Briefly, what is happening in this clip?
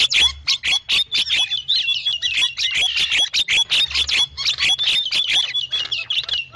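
Javan mynas (jalak kebo) calling noisily: a dense, rapid run of harsh clicks, chatter and short whistled notes with quick up-and-down sweeps, a lure recording meant to draw wild mynas in.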